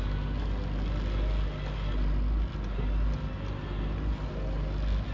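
150 hp outboard motor running steadily at trolling speed, a low drone, with uneven wind rumble on the microphone.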